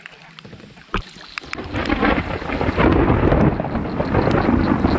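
A long roll of thunder that builds about two seconds in and rumbles heavily for several seconds, then cuts off suddenly near the end. A single sharp knock comes about a second in.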